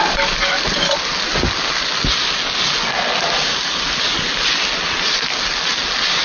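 Slices of Spam sizzling in hot oil in a cast-iron frying pan, a steady frying hiss as they crisp up, with a few light knocks scattered through it.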